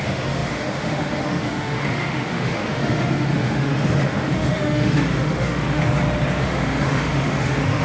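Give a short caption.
Steady low machine hum.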